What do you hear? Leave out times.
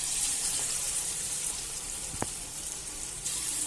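Battered chicken pieces deep-frying in hot oil in a kadai: a steady, hissing sizzle that swells several times.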